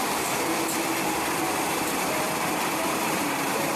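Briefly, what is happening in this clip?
Factory machinery running with a steady rumble as a cleanroom sandwich panel travels along a roller conveyor line.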